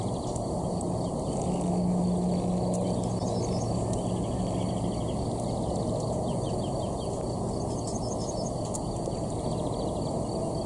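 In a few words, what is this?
bird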